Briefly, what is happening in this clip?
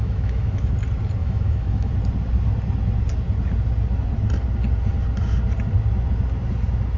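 Steady low rumble of the Sunrise Seto sleeper train running, heard from inside the compartment.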